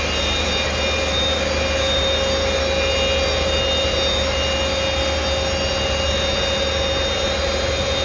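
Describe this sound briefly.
Olive mill machinery running steadily: a constant low drone with a steady high-pitched whine over it.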